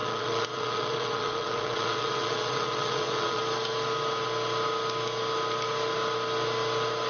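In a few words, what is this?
milling machine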